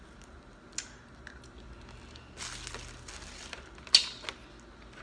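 Wrapper of a small cinnamon hard candy being crinkled and torn open by hand: a sharp crackle about a second in, a short rustle around the middle, and the loudest crackle a little past the middle.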